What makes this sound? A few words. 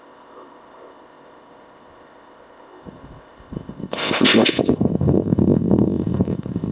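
air rifle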